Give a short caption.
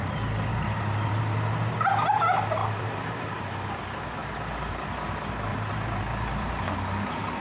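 Six-wheel dump truck's diesel engine running steadily at low speed as the loaded truck moves slowly.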